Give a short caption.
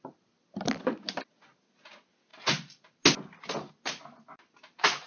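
Paper signs being handled and stuck up: a string of short, irregular rustles and crackles of paper.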